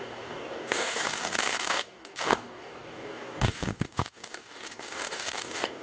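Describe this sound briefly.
Electric arc welding on steel.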